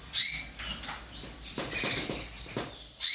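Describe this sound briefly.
Caged canaries chirping, with many short high chirps that sweep downward.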